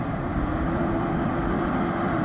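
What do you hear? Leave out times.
Saab 340B turboprop, with its GE CT7 engine running on the ground: a steady engine and propeller drone over a low rumble.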